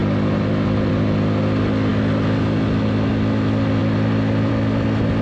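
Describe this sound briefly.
Motorcycle engine running at a steady cruising speed, holding one even pitch over a steady rush of wind and road noise.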